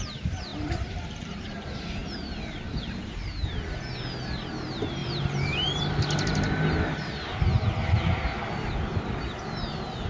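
Small birds calling all around, many quick downward-sliding chirps overlapping, with a brief high rattle a little past the middle.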